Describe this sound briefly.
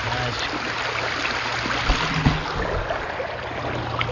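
Shallow stream riffle rushing steadily over rocks.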